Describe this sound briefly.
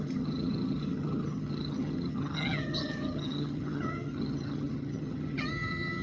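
A cat purring steadily while being stroked, with several short high, gliding calls scattered through.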